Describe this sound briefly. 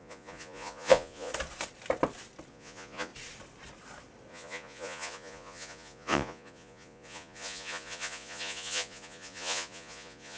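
Cardboard trading-card box being torn open and a foil card-pack wrapper crinkling and tearing, in short irregular bursts.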